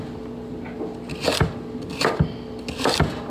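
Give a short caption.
Chef's knife chopping carrots on a wooden cutting board.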